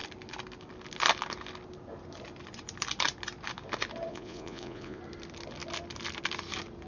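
Clear plastic wrapper crinkling as a stack of game cards is handled and slid out of it: irregular crackles that stop shortly before the end.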